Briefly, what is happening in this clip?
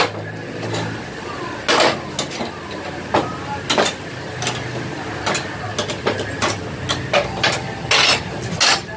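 Metal hand tool striking metal in quick runs of sharp taps: about eight in a row, a short pause, about six more.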